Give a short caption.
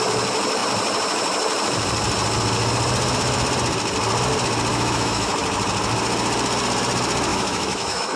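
International 392 V8 running loudly and steadily after a cold start on a long-dormant engine.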